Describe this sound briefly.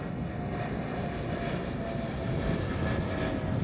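Boeing 787-9 Dreamliner's twin turbofan engines at climb power just after takeoff.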